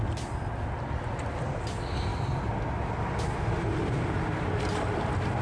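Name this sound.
ambient noise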